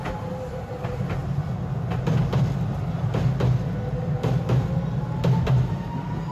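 Hiroden 3950-series tram crossing a steel girder bridge: a steady low rumble from the wheels with a string of sharp clunks over the rail joints, loudest in the middle, and a thin whine that dips in pitch and then rises again.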